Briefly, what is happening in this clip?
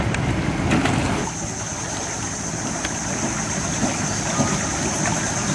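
Steady outdoor noise of a boat out on the lagoon's water.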